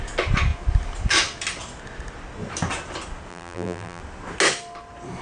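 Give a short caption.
Several sharp, loud cracks from large steel bolts on a jackshaft bearing housing being broken loose with a long wrench: the bolt threads popping free under torque, with quieter metal clinks of the wrench between.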